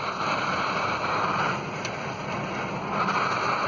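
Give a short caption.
Heavy storm rain and hail pelting a car's roof and windshield, heard from inside the cabin, over the car's road noise.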